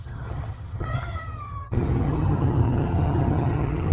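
Domestic cat giving one short meow, a little cry, about a second in, cut off abruptly. A low steady rumble follows.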